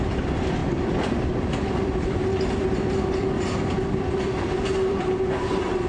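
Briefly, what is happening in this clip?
Empty coal hopper cars of a CSX freight train rolling past on a curve: steady rumble and clickety-clack of the wheels.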